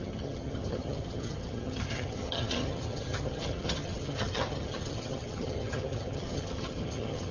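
Charcoal rotisserie grill running: a steady low hum under scattered light ticks and pops, with two louder sharp metallic clicks, about two and a half and four seconds in.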